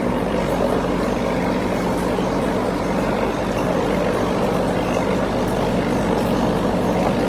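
Steady hum of an aquarium air pump driving a sponge filter, with the air bubbling up through the water.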